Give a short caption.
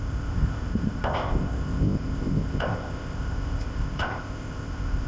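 Wind buffeting the microphone.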